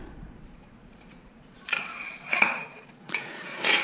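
Metal motorcycle fork parts (the DR-Z400 slider tube and damping rod) being handled on a workbench. After a quiet start there are several short metallic clinks and scrapes, from about two seconds in to the end.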